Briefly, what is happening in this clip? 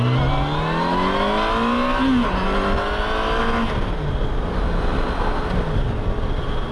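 Yamaha FJR1300's inline-four engine accelerating through the gears, rising in pitch and dropping back at each upshift.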